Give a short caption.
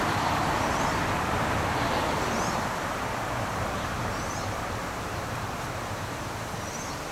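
PKP Cargo ET22 electric locomotive hauling loaded coal wagons, rumbling steadily as it rolls slowly along.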